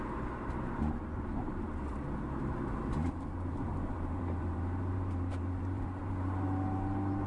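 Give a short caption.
Mercedes-AMG CLA45's turbocharged 2.0-litre four-cylinder engine and exhaust under way, the note climbing slowly as it accelerates and jumping sharply up or down a few times.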